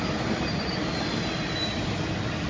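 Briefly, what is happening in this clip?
Freight train cars rolling past close by: a steady rumble with the clickety-clack of wheels over rail joints.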